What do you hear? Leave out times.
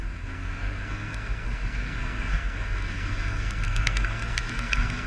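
Wind buffeting and rumble on the microphone of a camera riding on a Honda motorcycle in the rain, with the engine underneath and sharp ticks of raindrops hitting the camera housing.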